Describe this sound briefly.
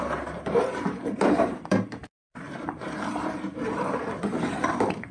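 A spoon stirring and scraping through thick carrot-and-rice milk pudding (gajrela) in a metal pot, with uneven scrapes and light clinks against the pot.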